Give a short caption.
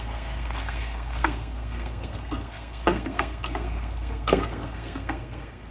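Pork humba's soy-and-pineapple sauce simmering and sizzling in a pot.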